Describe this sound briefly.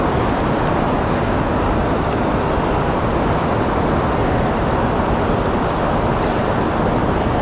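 Steady rush of a swift river current flowing over and past rocks, an even noise that does not change.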